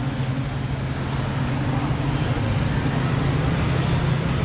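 Steady low engine hum of street traffic, even throughout with no single vehicle passing.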